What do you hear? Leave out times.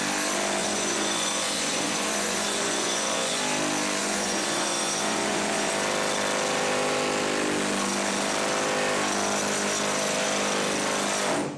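Pneumatic air hammer running continuously against the steel rear quarter panel of a 1968 Mustang fastback, with a slapping spoon held on the outside, giving a loud, steady buzzing rattle as it smooths out dents and dimples.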